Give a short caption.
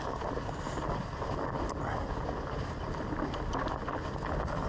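Mountain bike rolling along a dirt trail covered in dry leaves: steady rushing wind on the camera microphone, with tyre rumble and small knocks and rattles from the bike over the rough ground.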